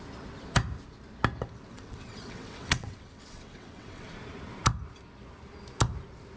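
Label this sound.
butcher's knife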